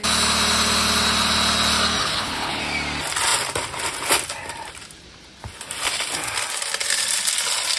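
Circular saw starting suddenly and running through a cut in a pressure-treated board, then spinning down with a falling whine about two and a half seconds in. A few sharp knocks follow.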